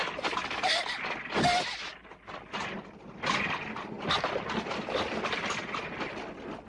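Horse-drawn carriage passing at speed: a dense clatter of hooves and wheels over a noisy rush.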